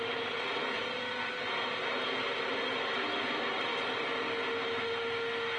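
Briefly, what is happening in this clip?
Harsh noise from a theremin run through a chain of effects pedals: a loud, dense, unbroken mass of distorted noise.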